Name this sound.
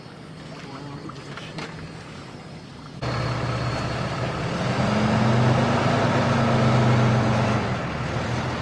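tow truck engine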